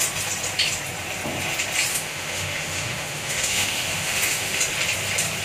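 Banana-fritter batter frying in hot oil in a wok: a steady sizzle with scattered small crackles.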